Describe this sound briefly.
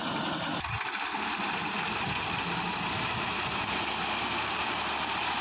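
Farm tractor's diesel engine running steadily while it drives a front-mounted reaper through standing wheat.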